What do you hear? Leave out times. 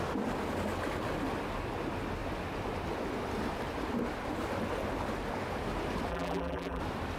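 Sea waves washing against a rocky shore.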